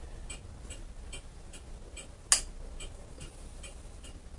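Steady, fast, faint ticking, with one sharp metallic click about two and a half seconds in as the dividing head's spring-loaded index pin snaps into a hole in the index plate.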